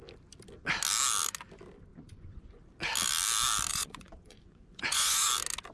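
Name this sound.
fishing reel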